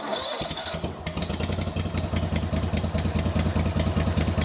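Kohler Command V-twin engine with new ignition coils firing right up within about a second, then running steadily at speed with a fast ticking clatter, until it is shut off near the end. It sounds good: the new DSAI coil kit is giving spark.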